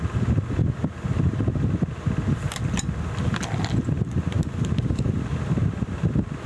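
Loud, uneven low rumble of moving air buffeting the phone's microphone, with a few faint clicks about three seconds in.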